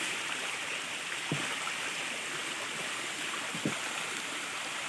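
Steady rushing of flowing water, like a nearby stream, with two short low knocks, about one and a half seconds in and just before four seconds.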